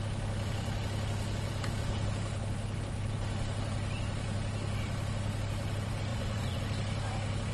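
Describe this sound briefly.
Shuttle bus engine running steadily at low speed as it pulls an enclosed cargo trailer, a constant low hum. A few sharp knocks break through.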